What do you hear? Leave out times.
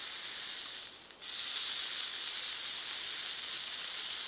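Thick ribeye steak searing on a hot steel griddle plate, a steady loud sizzle with fat bubbling and spattering. The sizzle dips briefly a few times.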